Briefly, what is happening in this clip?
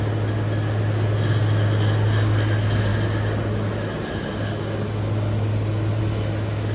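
Steady low hum of the electric-motor-driven machinery of a rotary biochar carbonization furnace line, with its feed conveyor and drum drives running.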